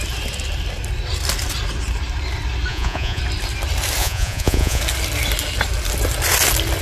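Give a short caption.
Dry leaves and small stones crunching under the tyres of a Traxxas TRX4 scale RC crawler as it works slowly over a rocky course, with scattered clicks and knocks from the tyres and chassis meeting rock.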